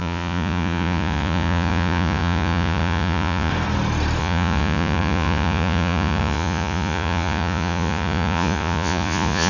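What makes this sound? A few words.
tractor engine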